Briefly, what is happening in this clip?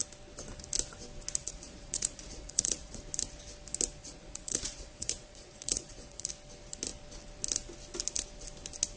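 Steel scissors snipping through a coil of clear nylon fishing line, a rapid run of short sharp clicks from the blades.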